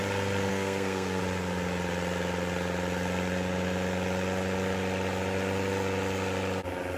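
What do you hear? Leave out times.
Off-road 4x4's engine held at steady high revs while its wheels spin in deep clay mud. The pitch rises and dips slightly a few times.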